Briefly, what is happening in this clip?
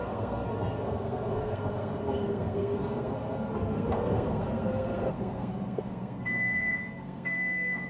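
Inside an Alstom Citadis tram on the move.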